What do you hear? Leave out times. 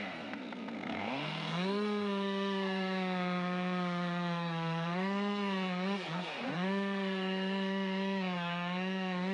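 Petrol chainsaw bucking a felled spruce trunk.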